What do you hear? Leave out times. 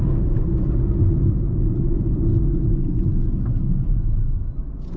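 2010 Fiat Panda's 1.1-litre four-cylinder petrol engine pulling at steady autobahn speed, a low drone of engine, tyres and wind with an occasional sharp click.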